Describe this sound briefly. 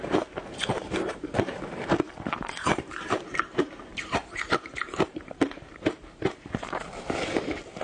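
Ice being bitten and chewed close to the microphone: a quick, irregular run of sharp crunches.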